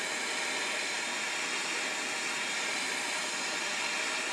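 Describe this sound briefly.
Gas torch burning steadily at full flame under a wire-mesh screen, a constant rushing hiss, turned up to fuse the counter enamel on the back of a silver piece.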